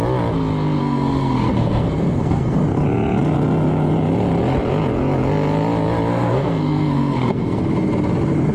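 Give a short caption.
FXT-class racing lawn mower engine, heard close from the driver's seat, running hard under load.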